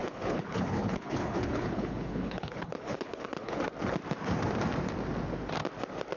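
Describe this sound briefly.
Fireworks display.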